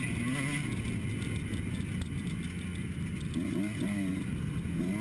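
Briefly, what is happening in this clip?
Kawasaki KX two-stroke motocross bike engine revving up and falling back again and again as it is ridden hard through the gears, heard from a helmet camera with wind noise.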